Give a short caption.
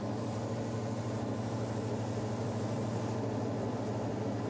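Single-engine light aircraft's piston engine and propeller droning steadily, heard from inside the cockpit.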